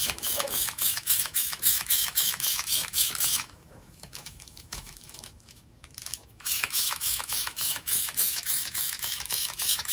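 Hand-pumped trigger spray bottle squirting in quick repeated pumps, several a second, each a short hiss of mist onto fabric. The spraying stops for about three seconds midway, then starts again.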